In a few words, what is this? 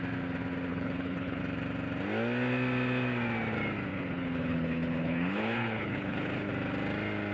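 snowmobile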